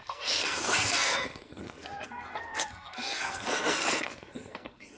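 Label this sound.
slurping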